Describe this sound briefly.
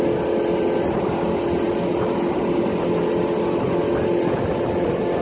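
Fishing boat under way at speed: a steady engine drone with wind and water rushing over the hull.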